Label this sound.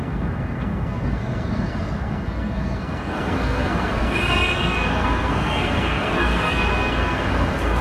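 traffic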